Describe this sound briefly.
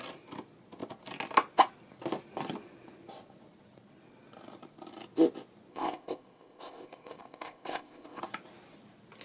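Scissors snipping through cardstock in a series of short, irregular cuts.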